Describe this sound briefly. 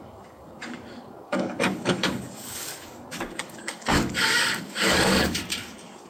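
Tool work on the metal chimney cap: clicks, knocks and scraping in three short bouts with quiet gaps between.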